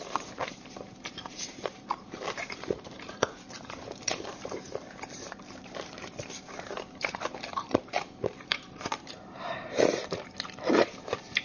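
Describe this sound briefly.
Close-miked eating of braised beef bone marrow: wet slurping and chewing with many irregular smacking mouth clicks.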